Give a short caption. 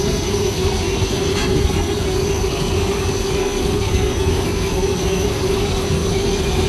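Semi-automatic bottle label-removing machine running steadily, its motor-driven brush rollers turning with a constant hum.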